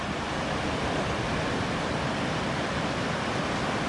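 Steady wash of ocean surf on a beach, mixed with wind noise on the microphone.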